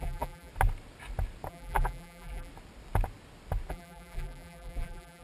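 A hiker's footsteps on a dirt trail: a steady walking rhythm of dull thumps, roughly two a second, each with a light crunch or click on top.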